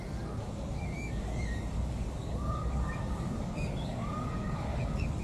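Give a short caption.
Mute swan cygnets peeping: many short, wavering high whistles scattered throughout.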